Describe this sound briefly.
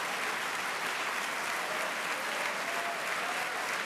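Audience applauding long and steadily, with a few voices audible among the clapping.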